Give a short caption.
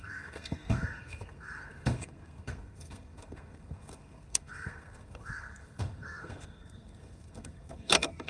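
A crow cawing in the background in two short series of about three caws.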